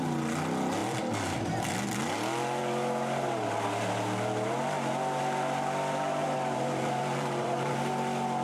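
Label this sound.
truck engine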